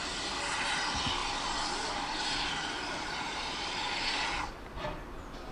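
A steady hiss of escaping steam from the GWR 6400-class pannier tank No. 6412 lasts about five seconds and cuts off suddenly. A low rumble builds near the end.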